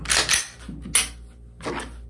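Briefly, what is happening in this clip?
Sharp mechanical clicks of an unloaded Gen 2 Glock 19 pistol being worked in the hands.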